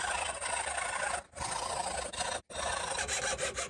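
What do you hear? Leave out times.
Quick back-and-forth rasping strokes of a hand tool working a metal jewelry pendant.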